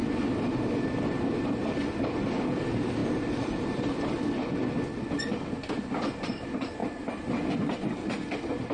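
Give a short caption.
In-car running sound of an Izu Kyuko 8000 series electric train with Hitachi-built traction motors: steady rumble with many sharp rail-joint clicks, over a thin motor whine.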